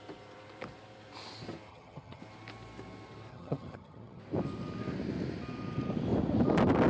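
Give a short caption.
Car driving, heard from inside the cabin: steady road noise that quietens for a moment as the car slows.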